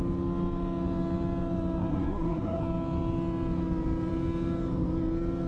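Triumph Speed Triple's three-cylinder engine running at a steady cruising speed, its note holding an even pitch, with wind rushing over the helmet microphone.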